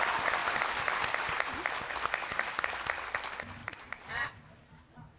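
Audience applauding steadily, many hands clapping, dying away about three and a half seconds in. A single short bird call follows near the end.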